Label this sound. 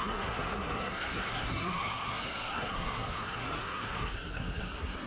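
wind and water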